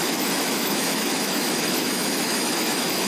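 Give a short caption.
Steady rushing of a small river's flowing water, an even hiss that does not change, with a thin steady high tone over it.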